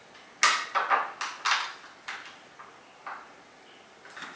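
Short rustling and scraping handling sounds, clustered in the first three seconds with a few more near the end, as hands work on the parts of a mesh office chair while its screws are set by hand.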